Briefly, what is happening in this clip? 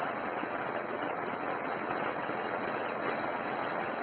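Steady rush of a small mountain stream running over rocks.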